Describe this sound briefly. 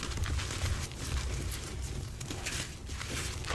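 Hands crumbling and squeezing soft reformed gym chalk mixed with instant snow: fine crackles and soft crunches as the chunks break apart.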